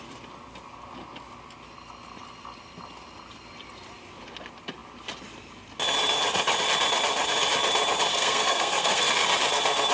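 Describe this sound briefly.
Rail drill boring bolt holes through the web of a steel rail, running loud with a steady high whine in two long stretches separated by a short pause.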